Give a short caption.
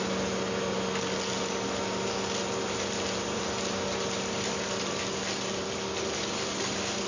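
Hoover WindTunnel T-Series Purely Clean upright vacuum running at full speed, a steady motor hum under a loud rush of air. Now and then there are brief rattles as sunflower seeds and shredded paper are sucked up.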